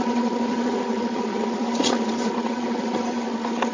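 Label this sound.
fountain pen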